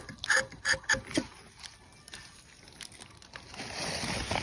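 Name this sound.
tapping knife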